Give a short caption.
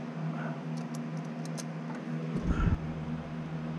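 Steady hum of an electric fan, with scattered light metallic clicks and taps from a cap-style oil filter wrench and ratchet being handled.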